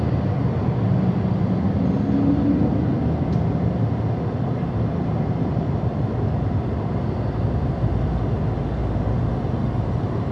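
Steady low rumble of city street traffic, with one engine note rising briefly about one to two seconds in.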